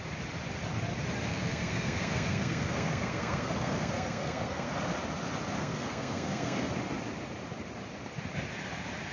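Rough storm sea: heavy surf breaking and washing up the shore, swelling to its loudest about two and a half seconds in and then slowly easing, with wind buffeting the microphone.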